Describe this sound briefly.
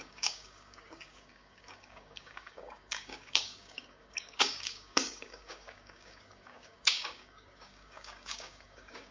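Close-up chewing and eating sounds of a person eating pounded yam fufu with black soup by hand: irregular sharp mouth smacks and clicks, some loud, scattered throughout with quieter chewing between.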